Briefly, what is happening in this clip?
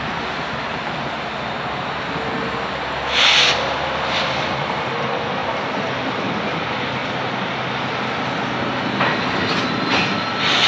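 Steady rumble of a freight train rolling slowly in the distance during switching.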